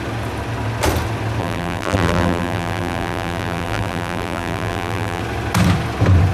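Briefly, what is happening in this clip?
Mack garbage truck's diesel engine idling steadily while bulky items are thrown into the metal container on its front forks, giving several loud bangs.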